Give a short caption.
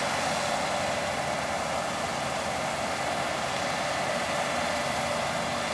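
Claas Lexion 7500 combine harvester at work in barley, unloading on the move beside a John Deere tractor and grain trailer: a loud, steady rush of engine and threshing machinery.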